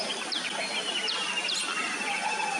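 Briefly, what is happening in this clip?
Wild birds calling outdoors.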